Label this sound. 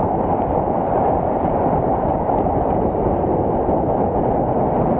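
wind noise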